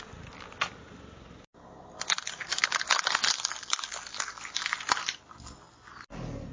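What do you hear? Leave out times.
Car tyre rolling over and crushing hard plastic objects, such as a keyboard and plastic toys: several separate bursts of crunching and cracking plastic, with short pauses between them.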